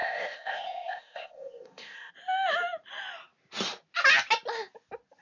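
Girls laughing and squealing in high-pitched voices, in a string of short bursts.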